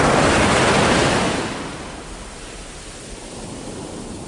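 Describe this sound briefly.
Ocean waves breaking and washing in.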